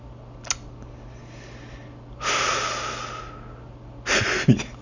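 A man sighing, one long breath out close to a clip-on microphone about two and a half seconds in that fades over about a second. A few short mouth or throat noises follow near the end, over a steady low hum.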